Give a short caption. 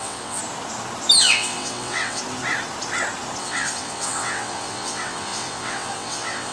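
Birds calling in a tree.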